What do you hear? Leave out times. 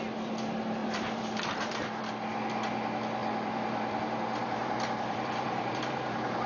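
Inside a moving Scania CN94UA OmniCity city bus: steady engine drone and road noise with a steady high whine.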